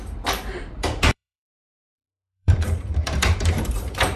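Two sharp knocks as an interior wooden door is handled, then dead silence for about a second, then a door's metal lever handle and latch clicking and rattling with low thuds as the door is worked open.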